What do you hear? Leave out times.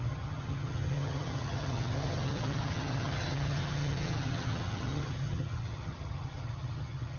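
Subaru Impreza G4's 1.6-litre flat-four heard at the exhaust tip, revved while parked: idling.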